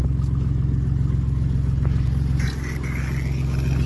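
Engine idling steadily with a low, even hum; its note drops slightly about two and a half seconds in, with a faint whine above it.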